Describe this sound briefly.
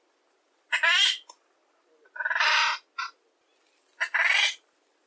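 Black noddy (Anous minutus) calling.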